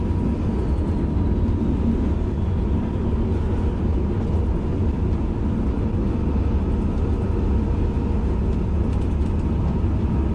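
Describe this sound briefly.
Inside the cab of an SNCF BB 67400 diesel-electric locomotive on the move: a steady loud rumble of engine and wheels on the rails, with a few sharp clicks.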